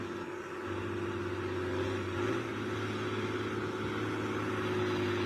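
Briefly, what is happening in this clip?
Heavy diesel truck engine working hard as it pulls a full load of logs uphill, a steady low drone that grows louder as the truck comes closer.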